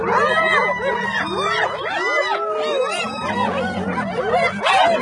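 A group of spotted hyenas calling at once: many overlapping yelps and whoops that rise and fall in pitch. A low rumble comes and goes underneath.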